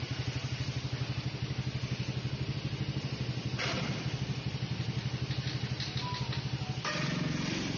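Renault DXi 11 inline-six truck diesel engine idling with an even, rapid pulsing beat. A sharp knock comes about three and a half seconds in and another about seven seconds in. After the second knock the running sound is louder for over a second, then cuts off abruptly near the end.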